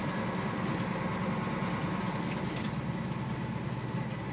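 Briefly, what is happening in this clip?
Caterpillar diesel of a Ford 8000 farm truck running as the truck drives slowly, heard from inside the cab with rattles from the cab.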